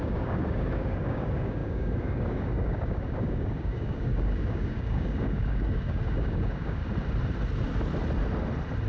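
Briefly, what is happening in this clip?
Honda CRF motorcycle being ridden at a steady pace, its engine running under heavy wind rush on the microphone.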